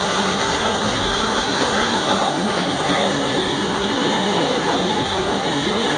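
Busy railway platform ambience: many people talking indistinctly over a steady engine hum.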